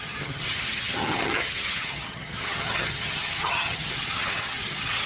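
Stama MC 331 twin-spindle CNC machining center switched on from its control panel, giving a steady hiss that starts about half a second in. Sharp clicks come three times over it.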